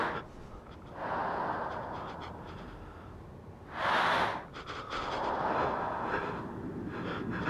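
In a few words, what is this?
breathing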